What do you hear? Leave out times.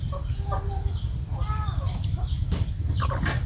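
Chickens clucking in short, arched calls, with scattered clicks and rustles.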